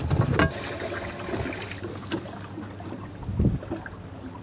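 Camera handling noise in a small fishing boat: fabric rubbing and brushing against the microphone, with a few light knocks in the first second, over a faint low steady hum.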